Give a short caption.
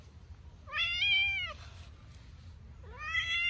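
Cats meowing.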